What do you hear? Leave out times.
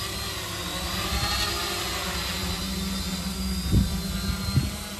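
A DIY quadcopter's brushless motors and propellers buzz as the drone hovers and flies, the pitch rising and falling as the motor speeds change.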